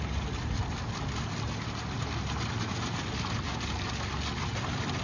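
Steady splashing of a hot-spring fountain's water jet falling back into its stone basin, with a steady low rumble underneath.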